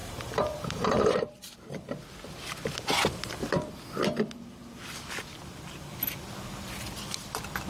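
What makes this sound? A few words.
impact wrench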